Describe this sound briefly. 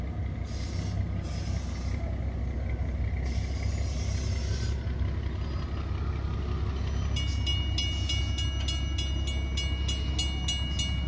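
Plymouth locomotive No. 14 running with a steady low rumble as it pulls a train slowly out.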